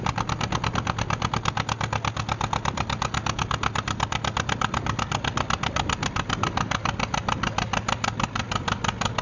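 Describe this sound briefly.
John Deere D's two-cylinder engine popping steadily under load as it pulls the weight-transfer sled, a fast, even beat of exhaust pops.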